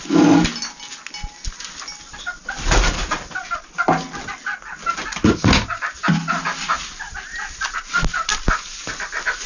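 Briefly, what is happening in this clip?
Domestic chickens clucking and calling.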